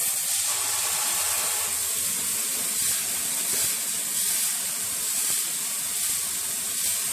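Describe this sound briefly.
Hardware weighing and packing machine running: vibratory bowl feeders and conveyors carrying screws, making a loud, steady hiss and rattle.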